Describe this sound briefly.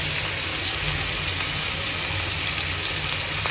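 Rohu fish steaks shallow-frying in hot oil in a pan: a steady sizzle full of fine crackles.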